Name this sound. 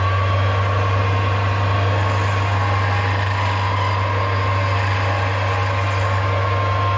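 lathe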